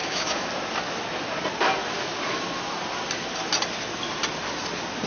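Metal tongs and a spatula clicking and scraping on a flat-top griddle while tteokgalbi patties are handled: a few sharp clicks over a faint steady hiss, the loudest about two seconds in.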